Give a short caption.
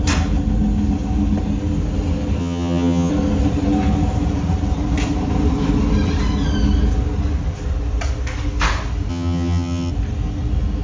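Autorack freight cars rolling past: a steady, heavy low rumble of steel wheels on rail, broken by a few sharp clanks.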